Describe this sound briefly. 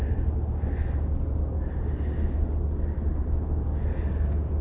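Steady low rumble of outdoor background noise, with faint soft sounds now and then.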